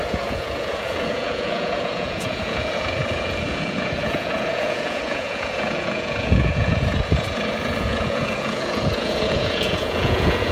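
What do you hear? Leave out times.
A 2 m³, 380-watt electric feed mixer running, its vertical auger churning chopped straw in the tub: a steady machine hum with straw rustling.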